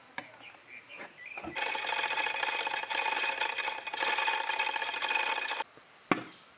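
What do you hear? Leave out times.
Light metal clinks and knocks as parts at the timing-gear end of a diesel engine are pried and worked loose by hand.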